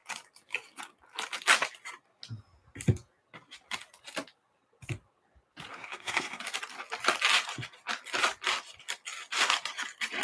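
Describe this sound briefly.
Trading-card pack wrappers being handled and torn open: scattered crackles and clicks.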